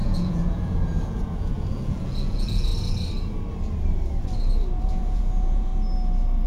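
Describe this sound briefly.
Interior of a city bus on the move: engine and road noise with rattles from the bodywork.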